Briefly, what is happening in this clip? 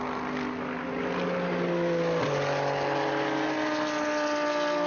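Race car engines at speed, several cars overlapping, sports-prototype and GT machines. The engine notes step up and down in pitch as the cars shift gears through the corners.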